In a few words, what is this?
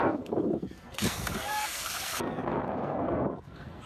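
splash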